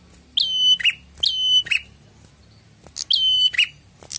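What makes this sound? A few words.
tailorbird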